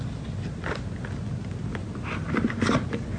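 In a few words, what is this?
banknotes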